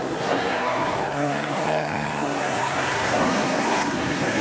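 Several racing quad (ATV) engines running hard together, their pitches rising and falling and overlapping as the riders work the throttle.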